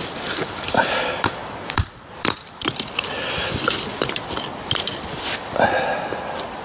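A bushcraft knife is struck into a short piece of wood resting on a tree stump, batoned with a wooden club. The sound is a series of sharp wooden knocks, the loudest three within about a second of each other, then a few more near the end, with rustling handling in between.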